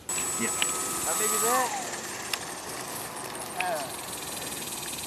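Indistinct talking from people at a flying field, in short snatches. A steady high whine runs briefly and slides down and stops about one and a half seconds in.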